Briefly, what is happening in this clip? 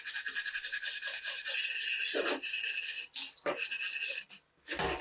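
A stiff brush scrubbing rusty steel submachine gun parts in a tray of cleaning liquid.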